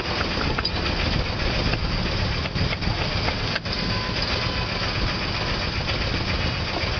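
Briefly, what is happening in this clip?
A steady low rumble with faint scattered clicks throughout.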